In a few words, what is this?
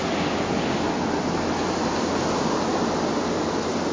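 noise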